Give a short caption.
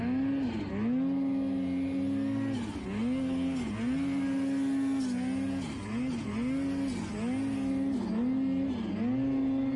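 Ski-Doo snowmobile engine revving up and down over and over as the rider works the throttle through deep powder, the pitch dipping briefly and snapping back up many times.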